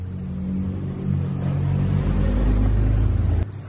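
A motor vehicle's engine rumbling close by on the street, growing louder through the middle, then cutting off suddenly near the end.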